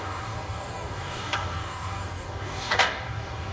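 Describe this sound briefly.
Factory machinery ambience: a steady low hum with several thin steady whines, and a few short metallic clanks.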